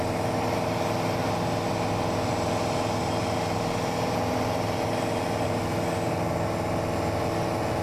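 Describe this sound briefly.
Mooney single-engine light aircraft's piston engine and propeller droning steadily in level flight, heard from inside the cabin.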